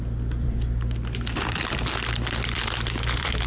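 Clear plastic parts bag crinkling as hands work it open, the crackling starting up about a second in.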